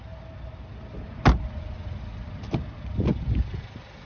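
A single sharp knock about one and a half seconds in, then a couple of faint clicks and a short dull thud near the end, over a steady low rumble.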